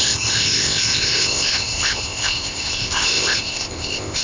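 O1 tool-steel knife blade being stroked over a diamond sharpening plate, a steady gritty scraping as the diamonds cut the steel.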